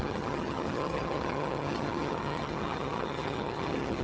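Puffing Billy narrow-gauge steam train running, heard from an open-sided carriage: a steady rattle and clatter of the carriages and wheels on the rails as it rounds a curve, with a few brief thin wheel squeals.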